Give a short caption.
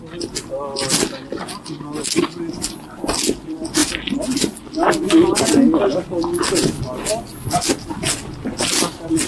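Footsteps of several walkers crunching on a packed-snow and icy path, a quick irregular run of short crunches, with low indistinct talk under them.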